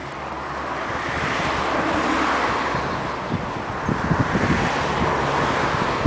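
Bayliner cabin cruiser motoring slowly past: a steady engine hum under a swelling hiss of water and wind, with wind buffeting the microphone from about four seconds in.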